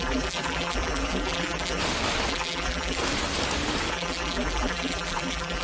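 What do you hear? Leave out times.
Steady rain pattering.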